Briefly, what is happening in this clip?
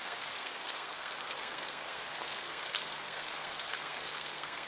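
Steady rain falling: a dense, even hiss, strongest in the high range, with sharp ticks of single drops scattered through it.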